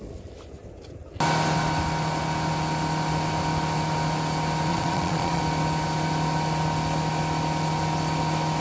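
Boat's engine running steadily while the boat is under way, with the rush of its wake. It starts abruptly about one and a half seconds in, after a quieter moment.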